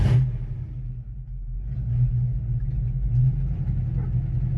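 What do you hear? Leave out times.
1989 Ford Mustang GT's 5.0 V8 idling, with a few brief revs and about seven sharp cracks scattered through. The owner suspects it is dead on a cylinder.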